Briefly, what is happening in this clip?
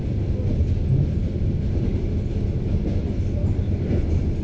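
ED4MK electric multiple unit running, heard from inside the passenger car: a steady low rumble of wheels on rails. A few sharp knocks stand out.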